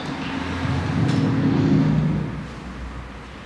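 Soundtrack of a projected TV episode clip heard through room speakers: a low, steady rumble that fades about two seconds in.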